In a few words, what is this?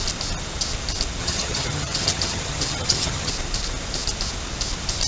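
insects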